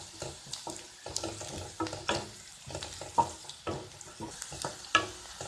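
Wooden spatula stirring and scraping sliced onions frying in coconut oil in a granite-coated nonstick kadai: frequent short scrapes and taps of the spatula on the pan over a steady sizzle.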